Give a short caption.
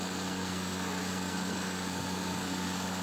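Massey Ferguson 399 tractor's six-cylinder diesel engine running steadily as the tractor drives along.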